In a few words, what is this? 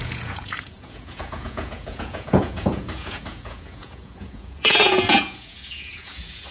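pan lid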